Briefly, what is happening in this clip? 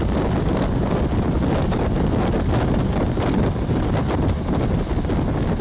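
Strong wind buffeting the microphone held out of the window of a fast-moving passenger train, with the running noise of the train on the track underneath. The level stays loud and even throughout.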